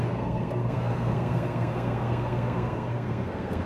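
A steady low hum with an even hiss over it, unchanging throughout, like a fan or other small machine running.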